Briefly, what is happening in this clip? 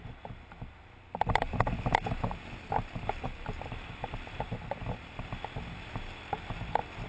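Adventure motorcycle riding up a rough gravel mountain track: the engine runs under constant jolting, with frequent knocks and rattles as the bike goes over stones and ruts.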